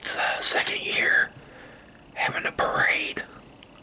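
A man whispering two short phrases, the second beginning about two and a half seconds in.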